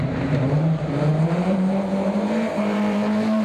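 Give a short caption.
BMW E30 M3 rally car's engine pulling hard at high revs.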